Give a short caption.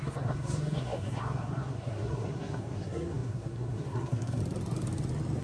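People talking over a steady low hum, with more voices in the background.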